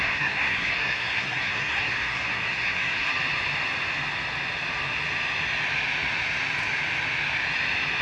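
Jet airliners' turbofan engines running at taxi power: a steady rushing hiss with a faint high whine on top.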